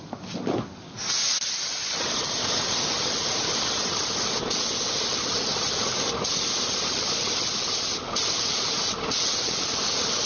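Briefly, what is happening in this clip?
3M Performance HVLP spray gun laying a medium-to-wet coat of single-stage urethane paint: a steady high hiss of air and paint from the gun. It starts with a few short bursts and has brief breaks between passes as the trigger is let off.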